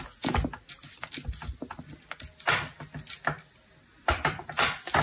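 A spatula scraping and tapping thick chocolate mousse into a piping bag: irregular soft knocks, scrapes and plastic rustles, loudest about two and a half seconds in and again near the end.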